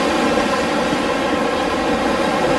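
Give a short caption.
Winter wind blowing in a steady, unbroken low rush, with no gusts or breaks.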